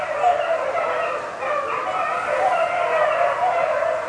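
A pack of beagles baying together, several voices overlapping without a break: hounds in full cry, running a rabbit's trail.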